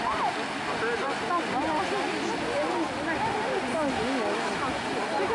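Grand Geyser erupting: a steady rushing hiss of water jetting and splashing down, with the overlapping chatter of many onlookers over it.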